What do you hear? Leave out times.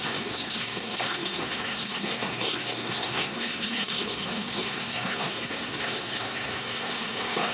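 Kitchen sink tap running steadily with water splashing into the sink.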